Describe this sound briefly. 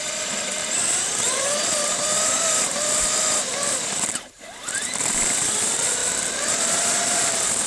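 Kyosho Blizzard RC snowcat's electric motor and gear drive whining, picked up close by its onboard camera. The whine rises and falls in pitch with the throttle and drops out briefly several times.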